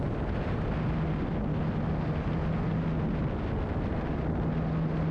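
Kawasaki Ultra 310LX jet ski's supercharged four-cylinder engine running steadily at cruising speed, about 45 to 50 km/h, over a rush of water. A steady low engine tone comes through from about one and a half seconds in.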